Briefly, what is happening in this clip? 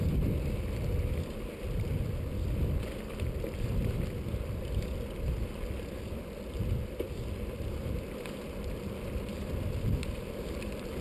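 Wind rushing and buffeting on the microphone as a bicycle rolls along a paved road.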